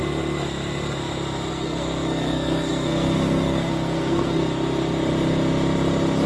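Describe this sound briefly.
Motorcycle engine running under way as the bike is ridden along a rough road.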